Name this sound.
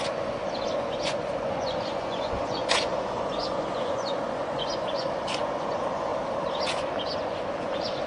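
nori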